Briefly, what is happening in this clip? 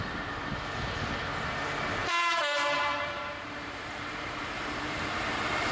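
EWS Class 66 diesel locomotive, with its two-stroke V12 engine, approaching and passing at the head of a container freight train.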